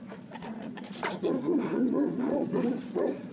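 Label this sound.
dog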